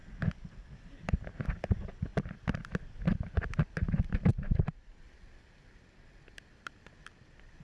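Rain drops and wet leaves knocking and rustling against an action camera at close range: dense clicks and thumps that thin out about four and a half seconds in to scattered ticks over a faint steady hiss of rain.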